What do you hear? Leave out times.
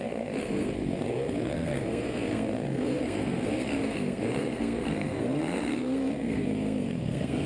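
Motocross dirt bike engines racing, heard from a helmet camera: the rider's own engine is run hard, its pitch climbing and dropping again and again as the throttle is opened and shut, among other bikes close by.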